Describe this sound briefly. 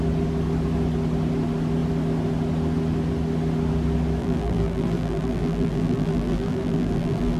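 Steady hum of a running kitchen appliance or fan: a few constant low tones over a faint hiss.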